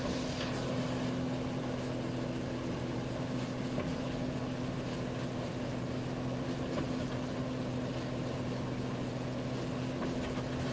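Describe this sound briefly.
New Holland 8070 combine harvester's diesel engine running steadily under a constant drone.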